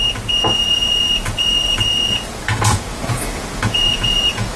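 Multimeter continuity beeper giving a steady high beep in on-off stretches of under a second as the test probes make and break contact on the circuit board's solder points, then two short chirps near the end; the beep signals an unbroken connection. A sharp click about three seconds in.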